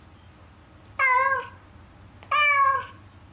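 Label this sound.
cat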